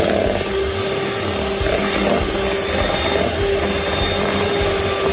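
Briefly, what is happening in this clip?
Electric hand mixer running steadily, its twin beaters whipping cream in a stainless-steel bowl.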